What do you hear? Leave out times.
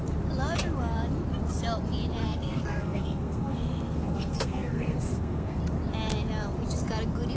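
Airliner cabin noise: a steady low drone from the aircraft's engines and air system, with voices talking over it.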